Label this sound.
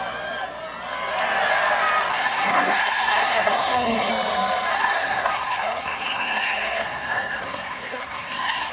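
crowd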